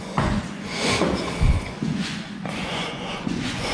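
A person breathing and sniffing close to the microphone, with a couple of soft knocks, the second a low thump about one and a half seconds in.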